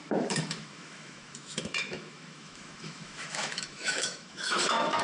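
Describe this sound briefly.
Glass canning jars, a ladle and pots clinking and knocking as hot bone broth is ladled into jars. The sounds come as irregular bursts with sharp clinks scattered through.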